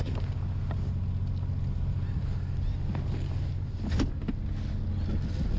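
A fishing boat's engine running with a steady low hum, with scattered clicks and knocks from gear being handled on deck, the sharpest about four seconds in.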